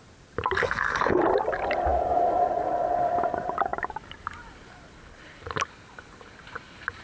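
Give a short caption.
Pool water splashing and gurgling against a waterproof camera as it moves in and out of the water, with small knocks and drips.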